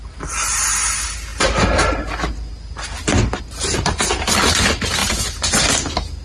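Thin vinyl of an inflatable pool crinkling and rustling as it is handled, in a run of short, irregular crackles, with a paper instruction leaflet rustling near the end.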